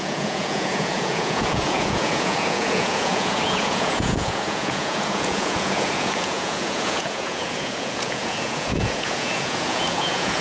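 A babbling brook rushing steadily, with a few soft low thumps of footsteps on the woodland path.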